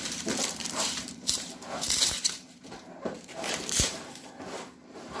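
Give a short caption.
Plastic bubble wrap being pulled apart and unwrapped by hand, crinkling and rustling.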